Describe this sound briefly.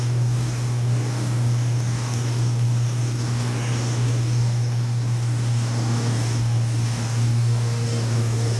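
The twin Merlin V12 engines of a de Havilland Mosquito droning steadily in cruise, heard from inside the cockpit with airflow rushing over the canopy.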